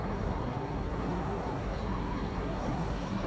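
Steady background rumble and hiss with no distinct events.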